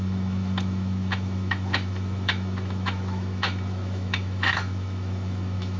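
About ten light, irregular clicks and taps over a few seconds, from a hand working at parts deep in an engine bay, over a steady low hum.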